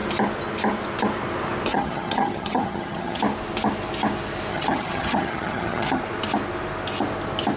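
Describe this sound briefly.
Kitchen knife slicing through a cucumber onto a plastic cutting board.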